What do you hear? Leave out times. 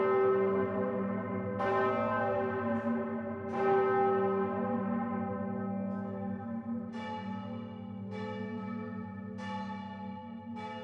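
Large bronze church bells of a Grassmayr-cast peal, heard close up in the bell tower.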